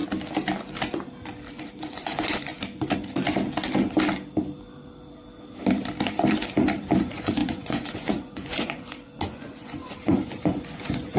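Metal spoon clicking and scraping against a plastic mixing bowl in quick irregular strokes as flour is stirred into a wet batter, with a short pause about four and a half seconds in.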